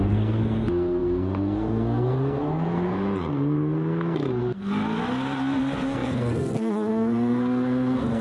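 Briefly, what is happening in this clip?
A car's engine held against the rev limiter.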